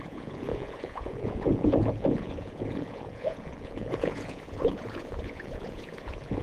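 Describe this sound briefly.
Canoe paddles dipping and pulling through lake water in repeated strokes, with splashing and water washing along the hull.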